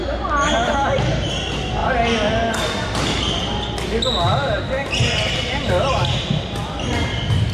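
Badminton in a large echoing gym: sharp racket strikes on shuttlecocks from several courts, short high squeaks of sneakers on the hardwood floor, and players' voices carrying around the hall.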